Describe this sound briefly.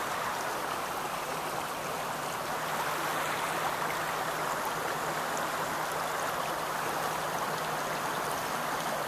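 River current flowing, a faint steady wash of moving water.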